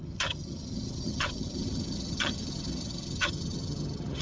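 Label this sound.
clock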